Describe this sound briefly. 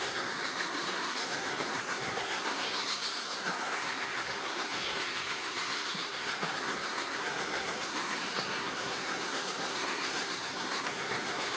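Steam-hauled excursion train running, heard from an open window of one of its passenger coaches: a steady rumble and clatter of wheels over the rails.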